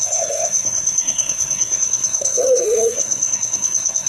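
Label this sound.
pigeon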